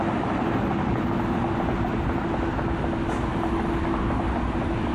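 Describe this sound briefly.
Jet airliner engines running at taxi power, a steady rumble with a held low whine.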